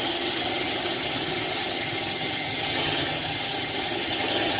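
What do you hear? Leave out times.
Band sawmill blade cutting lengthwise through a pear log, a steady hiss over the hum of the mill's motor.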